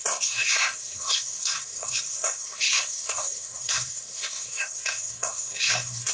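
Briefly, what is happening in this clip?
Fried rice being stirred in a stainless steel pan.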